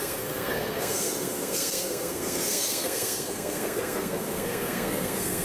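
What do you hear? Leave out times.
Intermodal freight train of wagons carrying lorry semitrailers rolling past close by: a loud, steady rumble of wheels on rail, with repeated clicks over rail joints.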